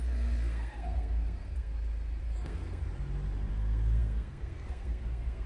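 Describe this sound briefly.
Steady low rumble of a car's engine and tyres, heard from inside the cabin while driving slowly through city traffic; it swells a little now and then as the car pulls forward.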